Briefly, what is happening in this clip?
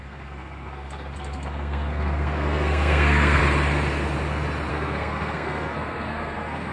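A vehicle passing close by.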